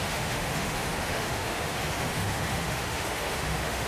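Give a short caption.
Strong rain falling steadily on the leaves of a pomegranate tree, a dense, even patter of drops.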